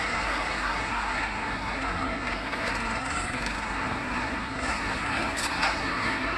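L&T-Komatsu PC71 mini excavator's diesel engine running steadily as the machine swings round and works its boom.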